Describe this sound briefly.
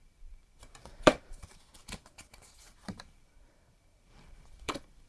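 Cardstock art cards being handled: faint rustling with a few sharp taps.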